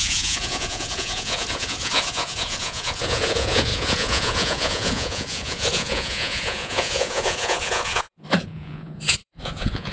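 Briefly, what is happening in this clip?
Red Scotch-Brite scuff pad rubbed back and forth by hand over the painted sheet steel of a BMW E30 engine bay, scuffing the surface to prepare it for primer.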